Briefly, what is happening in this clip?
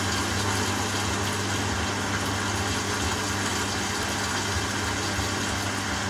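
Beko WTKB4011W front-loading washing machine on its wash cycle: soapy water sloshing in the turning drum.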